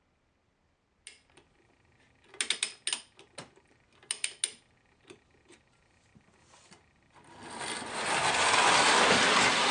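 Sharp metal clicks and knocks as the Lionel 1588 Torpedo clockwork locomotive is handled on the tinplate track. About seven seconds in, its wound spring motor starts running: a steady whirring rush that builds within a second and holds, its speed regulated by a Marx-type centrifugal governor as the locomotive runs off along the track.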